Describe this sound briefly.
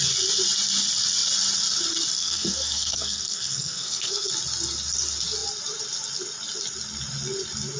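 Corn fritter batter deep-frying in hot oil: a steady sizzle with scattered crackles and pops.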